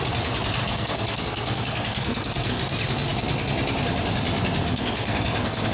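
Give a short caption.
Bedford truck engine idling with a steady, rapid clatter.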